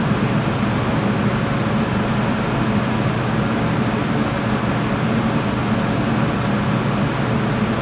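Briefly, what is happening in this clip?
Steady machine drone: a low hum with a constant rushing, fan-like noise, unchanging and with no distinct handling sounds.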